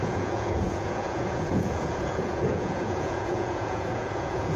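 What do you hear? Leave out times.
Steady running noise of a moving passenger train, heard from inside the coach: wheels rolling on the rails, with a few faint knocks from rail joints scattered through.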